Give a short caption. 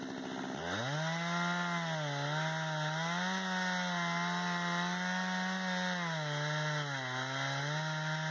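Two-stroke chainsaw in a chainsaw mill idling.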